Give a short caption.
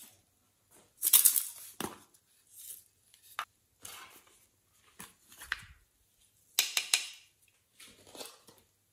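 Hands handling small plastic clay containers over a glass bowl of slime.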